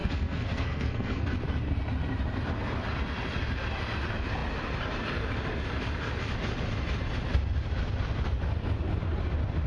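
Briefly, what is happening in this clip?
Freight cars of a long mixed train (autoracks, centerbeam flatcars, covered hoppers, tank cars) rolling past: a steady rumble of steel wheels on the rails, with continual clacking over the rail joints.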